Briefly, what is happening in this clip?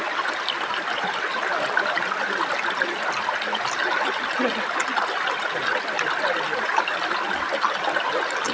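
Shallow rocky river flowing steadily around the microphone, a continuous rush of water, with a few brief clicks here and there.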